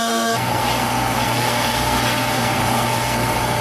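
Pneumatic air scribe buzzing steadily as it chips rock matrix away from fossil dinosaur bone, with a low hum under it. It sets in about half a second in.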